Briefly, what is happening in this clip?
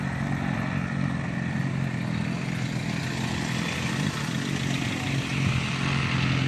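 Road traffic.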